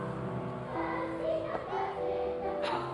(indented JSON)
{
  "title": "Truro, Cornwall, UK - Binoral Recording - Truro St Pirans Day Performance",
  "date": "2013-03-05 14:21:00",
  "description": "Truro St Piran's Day Parade 2013 - High Cross outside the cathedral, recorded with binaural headphones from a crowds perspective using a Zoom H4n Handheld Digital Recorder. The recording is during a school choir performance",
  "latitude": "50.26",
  "longitude": "-5.05",
  "altitude": "11",
  "timezone": "Europe/London"
}